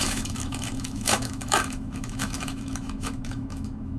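Foil trading-card pack wrapper being torn open and crinkled by hand, with a few sharper rips in the first two seconds, then quieter rustling.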